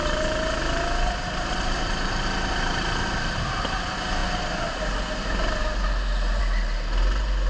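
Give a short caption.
Go-kart driven hard around an indoor track, heard from on board.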